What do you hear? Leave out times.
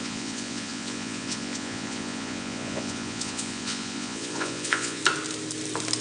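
Fried rice sizzling steadily in sesame oil in a nonstick frying pan while a wooden spoon stirs and scrapes through it with many light clicks.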